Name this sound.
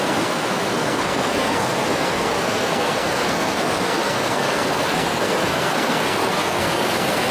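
rapids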